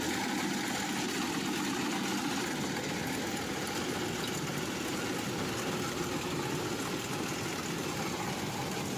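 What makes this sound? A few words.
combine harvester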